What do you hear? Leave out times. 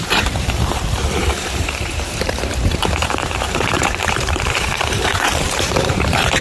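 Ice skate blades scraping and gliding on outdoor ice in repeated strides, each stride a short hissing scrape, with a steady wind rumble on the microphone.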